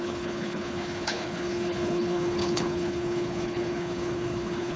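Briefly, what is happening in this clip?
Bauer model 333 peanut drum roaster running with its drum motor and exhaust fan on: a steady machine hum carrying one constant tone, with a few light clicks scattered through.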